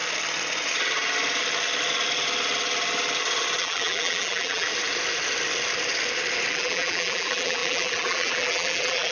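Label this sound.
jigsaw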